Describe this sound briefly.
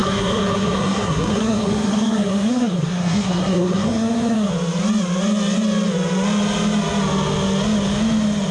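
FPV racing quadcopter's brushless motors and propellers whining steadily, the pitch wavering up and down with the throttle.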